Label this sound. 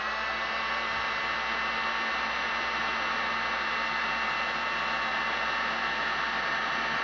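heat gun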